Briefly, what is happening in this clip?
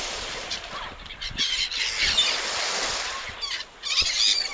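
A flock of black-headed gulls calling harshly and continually, with small waves washing onto the shore in slow swells beneath.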